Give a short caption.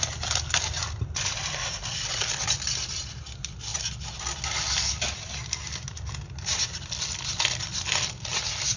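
Aluminium foil crinkling and tearing as it is peeled off red Vinamold moulding compound that has stuck to it.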